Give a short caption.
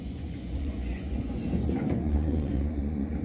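Articulated low-floor electric tram passing close by at low speed.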